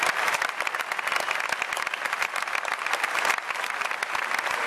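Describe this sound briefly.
Audience applauding steadily, a dense even sound of many hands clapping.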